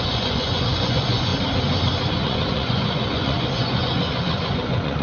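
An engine running steadily, like an idling vehicle or machine, with an even high hiss over it.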